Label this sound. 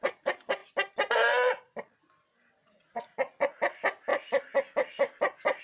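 chicken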